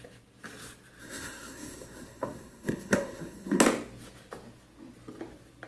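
Fingers working the latches of a hard plastic tool case: scattered faint plastic clicks and scrapes, with one sharper click about three and a half seconds in.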